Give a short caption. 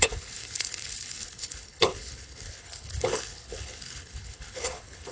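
Food sizzling in a pan, with a utensil clicking and scraping against it at irregular moments over a faint steady hiss.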